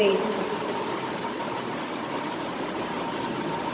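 A brief spoken "O A" at the start, then steady background hiss with a faint, even whine, like a fan running in the room.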